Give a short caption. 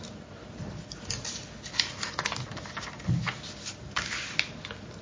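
Plastic LEGO bricks clicking and rattling softly as they are handled and pressed together.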